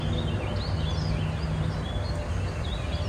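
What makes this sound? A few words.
birds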